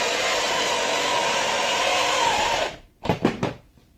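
Brushless outrunner motor and 3D-printed plastic reduction gearbox of a model locomotive running steadily, a faint mechanical whir that stops abruptly a little under three seconds in. A few short clicks follow.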